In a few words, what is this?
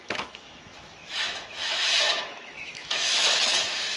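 screw gun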